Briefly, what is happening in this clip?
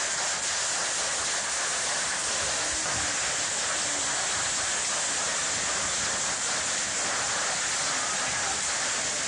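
Heavy storm rain pouring down, a loud, steady, dense hiss.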